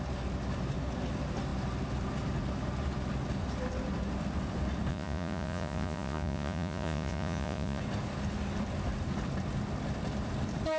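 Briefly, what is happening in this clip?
Galloping Goose #7 rail motor car running along the track, its engine and wheels on the rails making a steady low rumble.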